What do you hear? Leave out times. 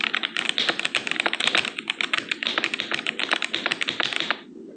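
Fast, continuous typing on a mechanical keyboard with Gateron Yellow linear switches, thick PBT Cherry-profile keycaps and a stacked acrylic case.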